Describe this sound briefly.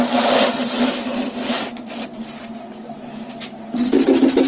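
A few sharp metal clicks and clunks as old car shock absorbers are handled.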